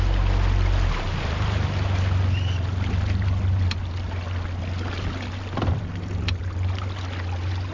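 Boat's outboard motor running with the boat underway, over water and wind noise; the engine note drops a little about a second in. Two short clicks come about four and six and a half seconds in.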